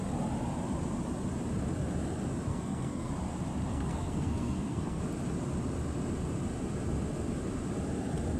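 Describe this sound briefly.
Steady road and engine noise heard inside a moving car, with tyres on a wet road.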